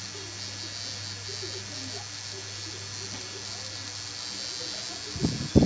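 Permanent-makeup tattoo pen buzzing steadily while it works an eyebrow. A voice starts speaking near the end.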